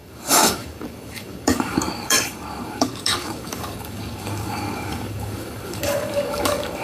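Metal fork clinking and scraping against a glass plate while stirring and lifting instant noodles, with several sharp clinks about one and a half to three and a half seconds in. A short, louder noisy burst comes about half a second in.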